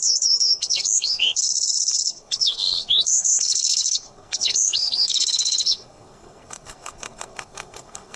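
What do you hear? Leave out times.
A wren singing in two long bouts, each a string of quick, falling whistled notes alternating with harsh buzzy trills.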